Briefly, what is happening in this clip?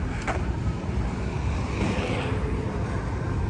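Steady low outdoor rumble.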